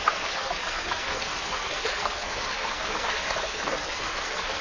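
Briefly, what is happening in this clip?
Small stream of water flowing steadily, an even, unbroken sound of running water that sits mostly in the higher pitches.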